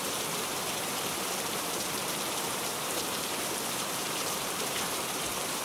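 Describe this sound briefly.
Steady rain-like hiss, an even wash of noise with faint scattered ticks.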